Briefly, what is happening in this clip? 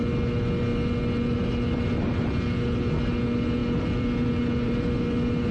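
Ducati superbike engine held at full throttle in sixth gear at over 300 km/h, a loud steady high-pitched drone under heavy wind rush.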